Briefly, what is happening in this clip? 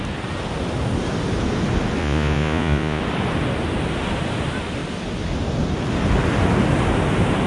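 Small Mediterranean waves breaking and washing up the beach, with wind buffeting the microphone.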